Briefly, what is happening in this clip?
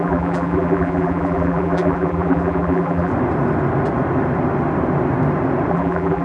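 Steady in-flight noise inside a Boeing 737 MAX 8 in descent: the even drone of its CFM LEAP-1B turbofan engines mixed with the rush of air past the fuselage.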